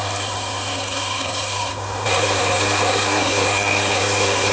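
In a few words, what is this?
metal lathe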